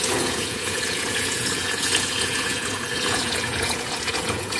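Strained chicken stock pouring in a steady stream from a container into a pot of sautéed vegetables, filling the pot.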